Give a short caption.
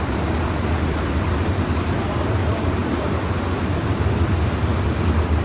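Rushing water churning and pouring over a concrete step into a channel at the locks, a loud, steady rush.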